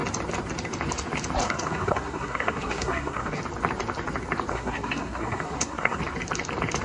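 Thick chipotle tomato sauce with shredded chicken simmering gently in a sauté pan, faint and irregular little bubbling pops and ticks.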